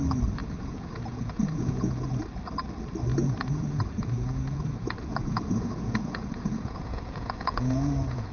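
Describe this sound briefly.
Underwater sound picked up by a GoPro in its waterproof housing lying on the seabed: a muffled low wash of water with scattered clicks and knocks.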